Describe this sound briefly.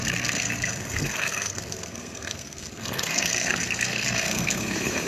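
Motorcycle riding sound picked up by a phone used as a dashcam: the engine running under steady rush of wind and road noise on the microphone.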